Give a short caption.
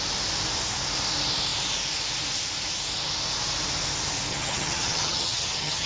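Compressed-air paint spray gun spraying paint onto a car body.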